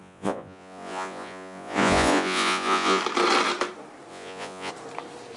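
Coins rattling and jangling inside a plastic jar as it is picked up and tilted, loudest for about two seconds from around one and a half seconds in, after a single light knock near the start.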